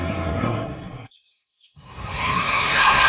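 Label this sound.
crowd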